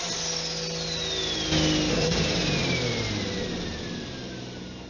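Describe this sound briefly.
Turbocharged Toyota 2JZ straight-six on an engine dyno held at high rpm.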